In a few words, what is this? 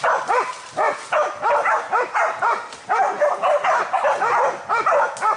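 dog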